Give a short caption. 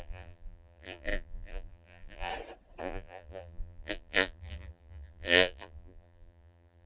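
A string of short, irregular clicks, knocks and scrapes, about a dozen of them.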